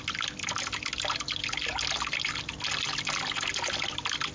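A thin stream of water pouring into a garden pond: a faint, steady trickling splash with small drips and bubbles on the surface.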